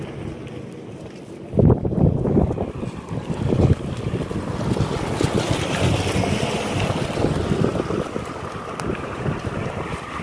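Wind buffeting the microphone while walking outdoors: a low, uneven rumble in gusts, with a strong gust about one and a half seconds in.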